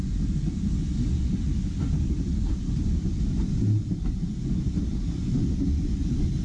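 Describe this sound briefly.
Heritage railway train running along the line, heard from on board a carriage: a steady low rumble with occasional faint clicks from the wheels on the track.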